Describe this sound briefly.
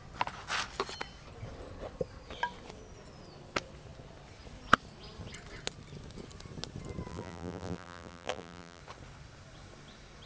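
Scattered clinks, taps and scrapes of cooking utensils: a metal spatula against an iron griddle and the lid of a plastic casserole being handled.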